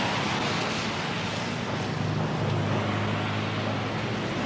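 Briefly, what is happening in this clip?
Car engines accelerating, their pitch climbing and dropping back several times as they change gear, over road traffic noise.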